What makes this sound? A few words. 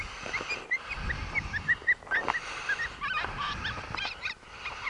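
animal calls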